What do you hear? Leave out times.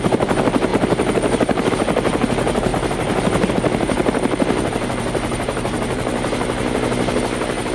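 Helicopter in flight.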